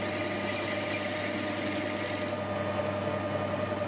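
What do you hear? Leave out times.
Metal lathe running, its motor and gears giving a steady hum and whine as it turns a steam wagon valve built up with 309 stainless weld. A higher hiss comes and goes over the top.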